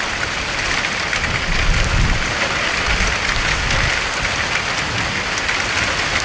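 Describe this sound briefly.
Steady rain falling, with thunder.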